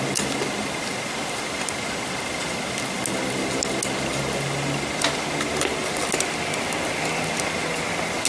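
Scattered light clicks and ticks, about a dozen, from fingertips working the iPhone 6's flex-cable press-fit connectors as they are lined up and pressed onto the logic board.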